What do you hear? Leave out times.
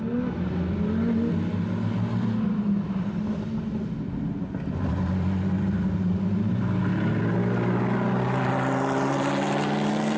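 Ferrari F40's twin-turbo V8 pulling away under acceleration, its note climbing in pitch, dropping back at each upshift and climbing again several times.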